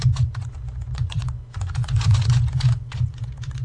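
Typing on a computer keyboard: quick runs of keystrokes with brief pauses between them.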